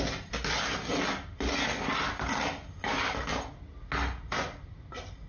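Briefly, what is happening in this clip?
A utensil scraping in a container as it stirs a dry mix of white cement, marble dust and powdered pigment, in many irregular strokes.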